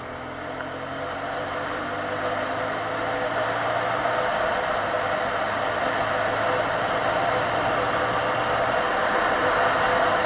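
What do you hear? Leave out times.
A Benelli 150S motorcycle engine pulls away out of a curve, its pitch rising through the gears, while wind rushes over the microphone and grows louder as speed builds.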